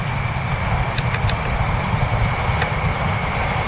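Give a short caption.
Passenger train running along a line across fields, heard at a distance as a steady rumble with a thin, steady high whine over it.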